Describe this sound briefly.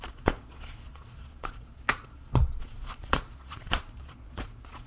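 A deck of tarot cards being shuffled by hand.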